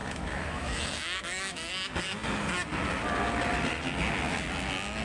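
Motocross dirt bike engines revving as the bikes race, their pitch rising and falling, over a steady background rush of noise.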